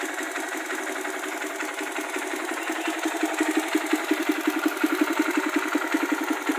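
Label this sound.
motorcycle engine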